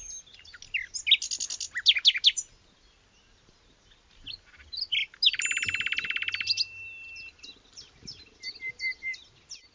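Birds chirping and trilling: scattered short high chirps, a fast trill about a second in and a longer buzzy trill around five seconds in.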